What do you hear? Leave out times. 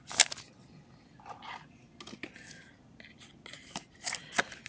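Scattered rustles and light clicks of trading cards and a foil card-pack wrapper being handled.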